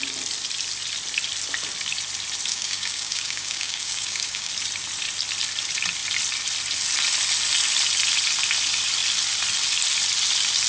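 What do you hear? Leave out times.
Chapli kababs shallow-frying in hot oil, a steady crackling sizzle with scattered pops.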